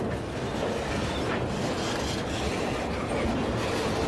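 Container freight train wagons rolling steadily past, a continuous rumble and clatter of steel wheels on the rails.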